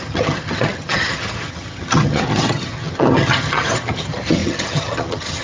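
A few footsteps on a wooden floor, then a wooden cabinet being opened, with a sharp knock about three seconds in, followed by lighter knocks and clicks as things are handled inside it.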